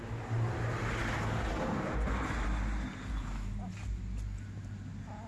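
A rushing noise with a low rumble swells and fades over the first three seconds or so. A hen clucks briefly near the end.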